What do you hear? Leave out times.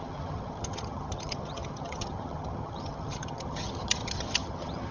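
A folding knife cutting and trimming a thin strip of aluminium foil on a wooden stump, with scattered small crinkling and scraping clicks, a few sharper than the rest, over a faint steady background hiss.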